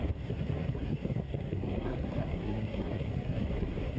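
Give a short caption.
Ducati Multistrada 1200S's L-twin engine running at cruising speed on the open road, mixed with steady wind rush over the bike-mounted camera.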